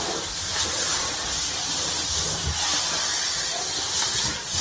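Hot water jetting out of a leaking pipe under a bathroom sink vanity: a steady, unbroken hiss of spray.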